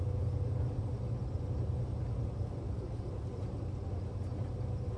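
Steady low rumble of a car driving along a road: tyre and engine noise.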